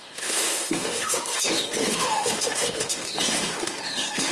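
Wooden spoon stirring oily rice in a metal pot, with many quick scrapes and knocks against the pot's sides and bottom.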